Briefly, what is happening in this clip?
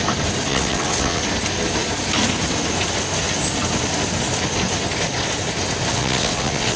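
Fishing boat's engine and deck machinery running as a net is hauled aboard.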